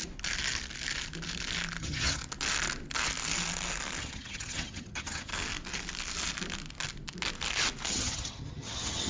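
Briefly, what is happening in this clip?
Dried layers of paint crackling and crinkling as they are handled, rolled and peeled off a plastic sheet: an uneven run of rustles and small sharp pops.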